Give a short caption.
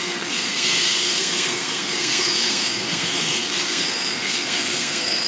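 CFCLA freight train rolling past.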